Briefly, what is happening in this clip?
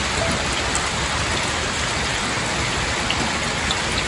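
Steady rain falling, an even hiss with scattered drops.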